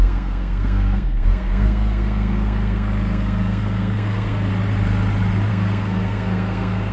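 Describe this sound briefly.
JCB 3DX backhoe loader's diesel engine running as the machine works, its engine speed stepping up and down several times.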